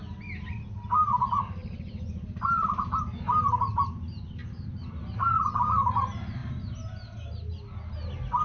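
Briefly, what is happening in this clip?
Local-strain zebra dove (perkutut) singing.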